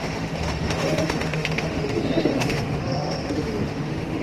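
Homing pigeons cooing at the loft's trap entrance, with a few sharp clicks, over a steady low hum.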